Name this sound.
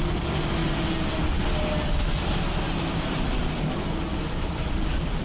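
bus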